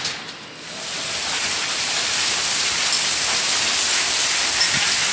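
Heavy rain pouring down in a steady hiss on the ground, swelling about half a second in and then holding even.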